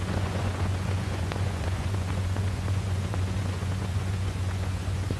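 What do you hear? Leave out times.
Steady hiss and faint crackle of an old 1940s film soundtrack, with a low steady hum beneath it.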